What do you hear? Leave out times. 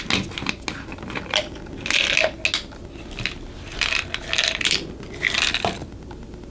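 Plastic pill bottle being opened and handled.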